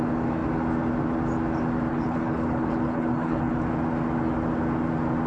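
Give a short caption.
Steady in-flight cabin noise of a Boeing 737 airliner: the jet engines running and the air rushing past the fuselage. It is a continuous roar with a steady two-note drone underneath.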